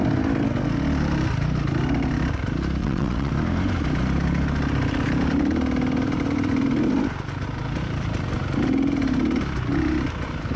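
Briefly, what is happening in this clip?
Off-road trail motorcycle engine revving up and dropping back again and again as the throttle is worked on and off.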